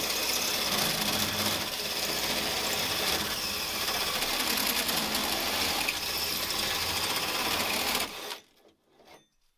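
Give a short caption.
Power drill driving a 57 mm hole saw through the van's sheet-metal side panel, cutting a corner hole for a window opening.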